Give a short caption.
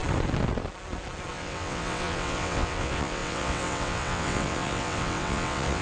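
Dense rumble and crackle of fireworks bursting close around the drone, with wind noise on its microphone.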